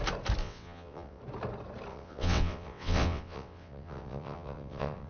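Room door being opened and shut: several sharp clunks and thuds, the loudest about one second and two to three seconds in. A steady low hum follows.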